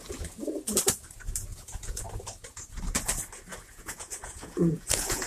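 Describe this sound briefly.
Domestic pigeons cooing in their loft, with scattered knocks and rustles close to the microphone.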